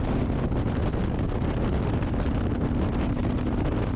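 Harley-Davidson Electra Glide V-twin engine running at highway speed under the rider, mixed with steady wind rush on the microphone and road noise.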